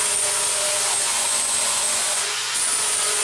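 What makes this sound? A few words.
angle grinder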